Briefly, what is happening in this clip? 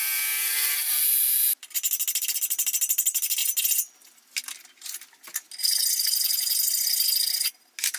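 Milling machine face-milling a steel block to square it.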